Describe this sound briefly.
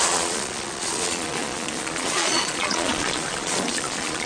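Water running steadily from a tap, with scattered knocks and clatters.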